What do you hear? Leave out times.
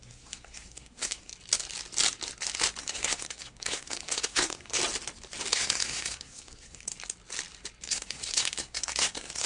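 Plastic wrapping on trading card packs being torn open and crinkled by hand, in irregular bursts with short lulls.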